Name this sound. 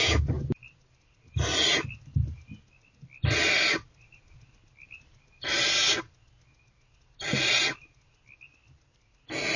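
barn owl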